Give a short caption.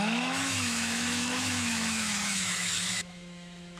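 Corded angle grinder running in three bursts on fiberglassed plywood, each spinning up with a rising whine whose pitch wavers under load.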